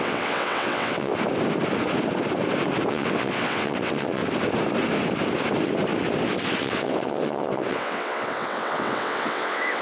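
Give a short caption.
Small waves washing up on a sandy beach in a steady hiss of surf.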